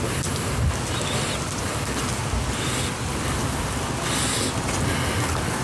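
Steady low rumble and hiss of background noise picked up by a phone microphone, with one short bump just under a second in.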